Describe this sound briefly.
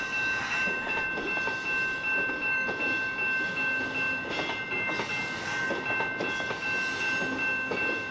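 Commuter train running: a steady whine of several held high tones over a rough rumbling noise, with frequent short clacks and knocks.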